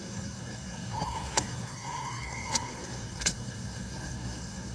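Forest insects droning steadily at a high pitch, broken by three sharp clicks about a second apart and a couple of brief faint chirps in the middle.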